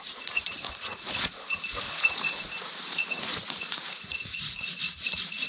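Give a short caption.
Folding pruning saw (Silky Gomboy) cutting through alder branches in repeated back-and-forth strokes, with the brush rustling around it.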